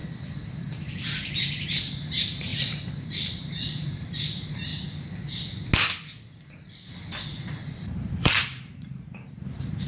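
A small bird chirps in a quick run of short high notes, then an uklik air rifle fires twice: two sharp cracks about two and a half seconds apart.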